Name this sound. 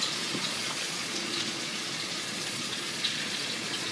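frying fish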